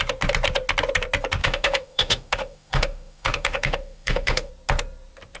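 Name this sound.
keyboard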